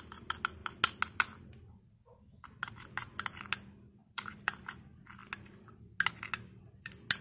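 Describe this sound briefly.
White plastic spoon stirring thick, sticky slime mixture in a small glass bowl: rapid wet clicks and squelches in runs, with short pauses.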